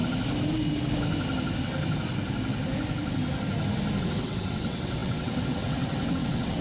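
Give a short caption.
Morgan Next 50HM automatic cutter running: a loud, steady rushing machine drone, with fainter tones that step up and down and come and go as the gantry and cutting head move. It is working again with its error 01 bypassed by a temporary fix.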